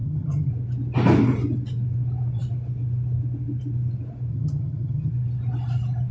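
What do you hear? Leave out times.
Train running through a long railway tunnel, heard from the rear of the train.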